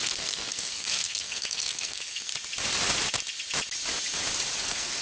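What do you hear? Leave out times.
Water and soapy foam spraying and splashing onto a car's wheel and bodywork during a wash, an even spray noise broken by scattered knocks.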